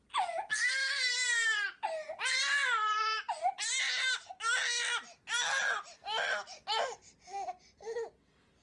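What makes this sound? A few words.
baby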